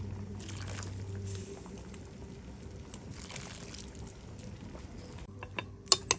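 Curry broth being poured into a glass serving bowl, soft liquid splashing and trickling, with two sharp clicks near the end.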